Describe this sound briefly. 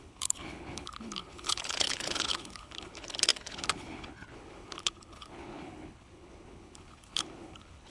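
Irregular clicks, rattles and rustling from a fishing reel being handled. Its spool slips and won't hold, so the reel is broken.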